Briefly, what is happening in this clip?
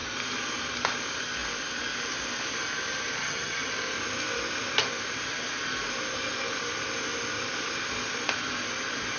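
Electric meat grinder running steadily as it grinds beef, soaked black bread and onion, with a few brief sharp clicks now and then.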